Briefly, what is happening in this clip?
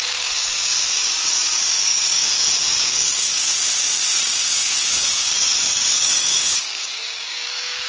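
Corded power tool cutting through the steel wire of a cattle panel.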